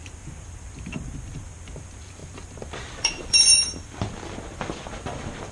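A metal spanner clinks twice and rings briefly as it is set down on the floor about three seconds in. Shuffling and handling noise surround it, and a few knocks and steps follow.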